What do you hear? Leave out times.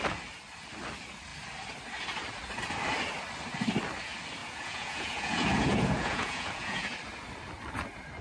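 Indian Railways LHB passenger coaches passing at speed: a continuous rush with a rapid, repeated clatter of wheels over rail joints and swells of low rumble.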